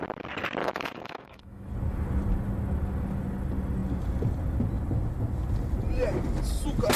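Low, steady road and engine rumble inside a car at highway speed on a snowy road. Near the end comes a loud, sudden crash as the car leaves the road and tumbles.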